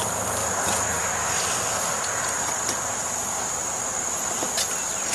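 Steady, high-pitched drone of a chorus of insects, with a few faint ticks.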